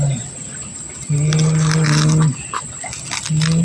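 A person humming a steady low note in spurts of about a second, with faint scraping and clicking between them as a toy excavator is pushed through sand.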